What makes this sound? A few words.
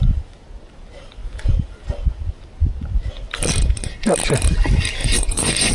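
spinning reel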